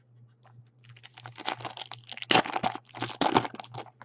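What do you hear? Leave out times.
Trading cards and their pack being handled: a few light clicks.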